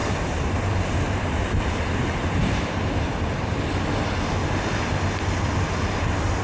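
Wind buffeting the microphone with a steady low rumble, over the wash of choppy river waves.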